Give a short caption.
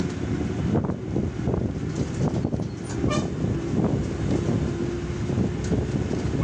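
Bus engine running with road noise and frequent small knocks, heard at a side window.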